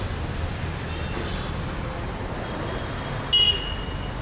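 Steady street traffic noise, a hum of passing vehicles. A short, high-pitched horn beep comes a little under three and a half seconds in.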